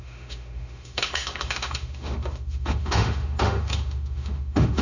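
Irregular clatter and knocking of metal parts as a jammed air filter canister is worked loose and pulled out, with a few louder knocks in the second half, over a steady low hum.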